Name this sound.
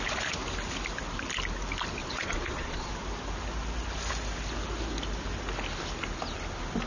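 water splashing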